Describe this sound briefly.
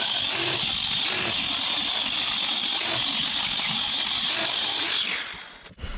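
Right-angle grinder with a diamond disc cutting into a plastered wall, running steadily under load as it scores a channel for pipes.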